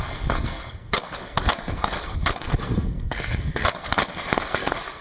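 A rapid, uneven string of 9mm shots, about a dozen, from a CZ 75 SP-01 Shadow pistol fired in an IPSC Production stage.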